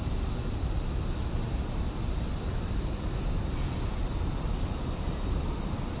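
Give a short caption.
Steady, high-pitched drone of insects, unbroken throughout, over a constant low rumble.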